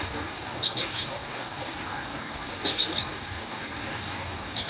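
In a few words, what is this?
prinia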